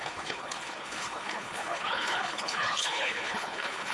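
Tennis balls struck with rackets and bouncing on a hard court, a few sharp pops in the first second and another near the end. Players' voices call out twice, about two and three seconds in.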